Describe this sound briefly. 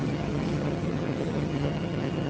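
Steady rumble of a New York City subway train, a J train car, running on elevated track, heard from inside the car.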